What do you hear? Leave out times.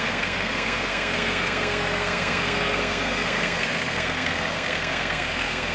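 Combilift four-way forklift's engine running steadily as the truck travels with a long load.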